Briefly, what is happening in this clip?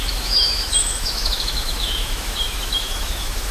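Wild birds calling over a steady low rumble.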